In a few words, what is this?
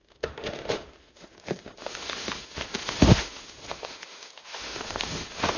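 plastic bag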